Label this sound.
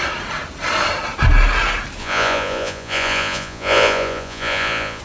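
breathing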